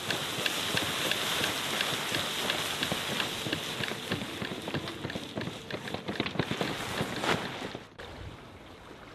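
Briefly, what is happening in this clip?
1972 Pearson 36 sailboat underway under spinnaker in light wind: water rushing along the hull, with the spinnaker cloth flapping and rigging clattering in many sharp knocks.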